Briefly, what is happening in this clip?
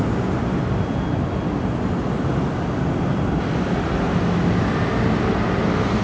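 Steady city background noise: a low, even hum of distant road traffic.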